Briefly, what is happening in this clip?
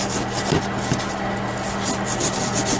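Toothbrush bristles scrubbing paint off a wet plastic action figure.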